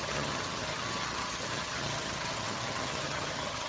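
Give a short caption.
Tractor engine running under load while a Hualand 0890 round baler with cutter picks up and chops dry cornstalks: a steady mix of engine and machinery noise with a faint steady whine.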